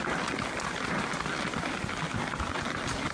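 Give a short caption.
Missouri Fox Trotter's hooves striking a gravel track: a continuous run of light, uneven hoof clicks as the horse goes uphill.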